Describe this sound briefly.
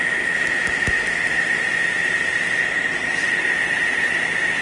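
Cold-air skin chiller blowing chilled air through its hose onto the skin.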